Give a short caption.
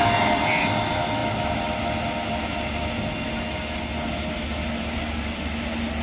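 Road traffic.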